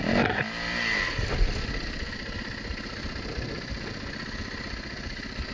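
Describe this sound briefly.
Yamaha WR450F's single-cylinder four-stroke engine idling and revved in short blips, several times, as the dirt bike is picked through rocks.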